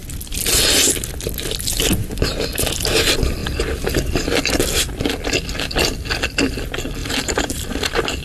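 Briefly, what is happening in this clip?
Close-miked eating: irregular wet chewing and crunching of fried fish and spicy side dishes, with occasional scrapes and a few louder crunches.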